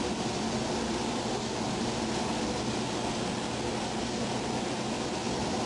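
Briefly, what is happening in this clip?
Steady rushing drone of a spray booth's ventilation with the hiss of compressed air through a gravity-feed spray gun as clear coat is sprayed; a low hum runs underneath and the sound does not change.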